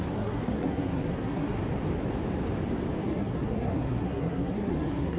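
Surf washing onto a sandy beach, a steady rushing noise, with wind rumbling on the microphone.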